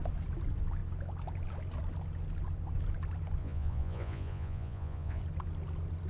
赤崁遊客碼頭, Baisha Township - Small pier
Tide, Quayside, Small pier
Zoom H6 + Rode NT4